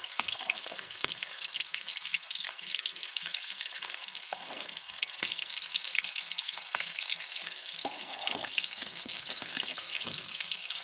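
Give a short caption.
Whole fish sizzling in hot oil in a wok, a dense hiss full of small crackles and spits.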